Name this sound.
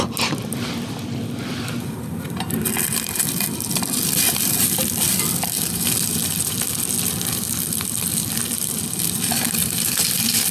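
frying pan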